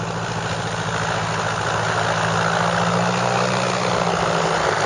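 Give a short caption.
Piper Super Cub's engine and propeller droning as the plane flies low overhead.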